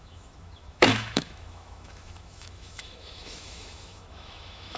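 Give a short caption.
A Black Hunter longbow being shot.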